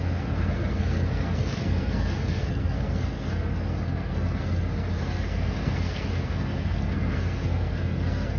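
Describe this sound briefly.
A boat's engine running steadily under way, with water rushing past the hull and wind noise on the microphone.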